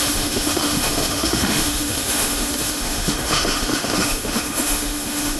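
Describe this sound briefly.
Mammotion Luba AWD 5000 robotic mower driving across dry grass and leaf litter while mapping a boundary, blades off: a steady electric drive-motor hum with irregular crackling of dry leaves and grass underneath.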